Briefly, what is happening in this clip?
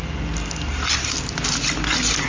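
Fingers squishing and mixing cooked rice with chicken curry on a plate.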